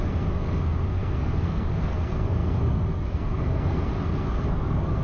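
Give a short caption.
Steady low rumble of a car driving along, heard from inside the cabin: tyre and road noise with the engine underneath, unbroken throughout.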